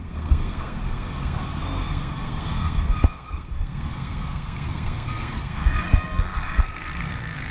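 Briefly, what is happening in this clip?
Motocross bike engine at racing speed, revving up and easing off over and over.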